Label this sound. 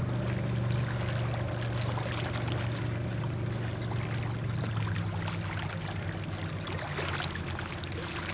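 boat engine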